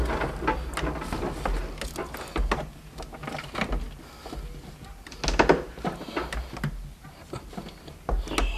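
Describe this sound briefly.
Irregular metal knocks, clinks and rattles of parts being handled while an aluminum intake manifold, its fuel rail and the wiring connectors around it are fitted on a car engine.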